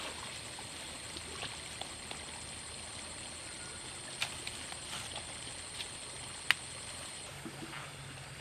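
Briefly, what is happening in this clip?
Swamp ambience: frogs and insects calling.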